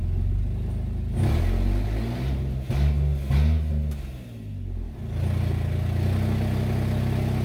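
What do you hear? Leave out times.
2009 Toyota Camry's 3.5-litre V6 revved under throttle.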